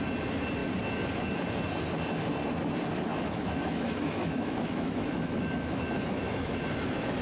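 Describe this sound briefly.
Freight train of autorack cars rolling steadily past: continuous rumble and clatter of steel wheels on rail.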